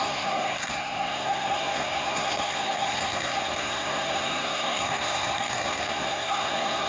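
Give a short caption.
Electric hand mixer running steadily, its twin beaters whipping a stiff white mixture in a bowl, with an even high motor whine.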